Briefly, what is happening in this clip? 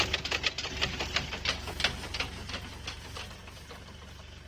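Diesel engine of a Komatsu WA30-6E0 compact wheel loader running as the machine drives and raises its bucket.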